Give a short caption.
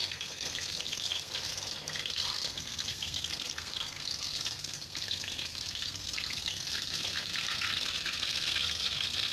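Whole snakehead fish sizzling as it fries in shallow oil in an aluminium wok.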